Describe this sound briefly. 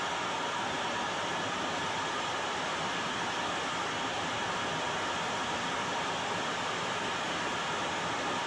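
Steady rushing noise inside an F-14 Tomcat's cockpit in flight: jet engine and airflow noise heard through the canopy, even and unchanging.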